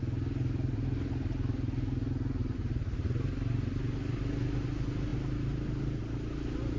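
Automatic ATV's engine running steadily while riding, heard from on board: a low, even drone whose pitch wavers a little.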